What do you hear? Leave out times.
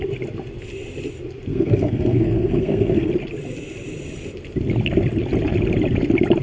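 Scuba diver breathing through a regulator underwater.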